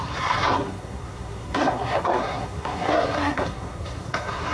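Metal spatula scraping and stirring through thin spinach gravy in a cooking pot as water is mixed in, in three spells of about a second or two each.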